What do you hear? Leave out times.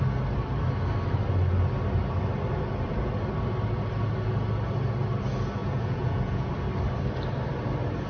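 Westinghouse dry-type hydraulic service elevator in travel: a steady low hum and rumble from the car and its hydraulic drive.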